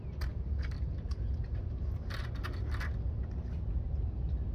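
Scattered light metallic clinks and taps as hand tools in a leather tool belt shift and are handled, a few at a time, over a steady low rumble.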